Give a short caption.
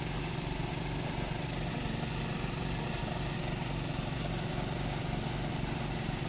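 Small petrol engine of an abrasive rail-cutting saw running steadily, its disc grinding through a steel rail, with a hiss over the engine hum.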